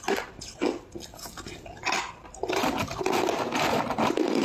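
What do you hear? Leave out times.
Chunks of hard ice being chewed with the mouth close to the microphone.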